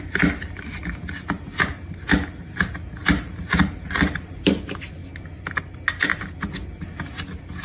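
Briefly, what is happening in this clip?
Irregular small clicks and taps of hands and a Phillips screwdriver working on the plastic display housing of an electric scooter's handlebar, as wire connectors are unplugged and the LCD panel is freed.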